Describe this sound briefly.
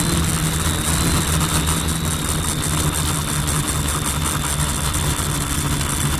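Quadcopter's electric motors and propellers running steadily in flight, heard close up through its onboard Mobius camera: a high whine over a low hum.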